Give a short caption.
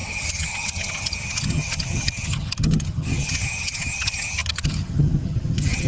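Aerosol spray-paint can hissing in three bursts.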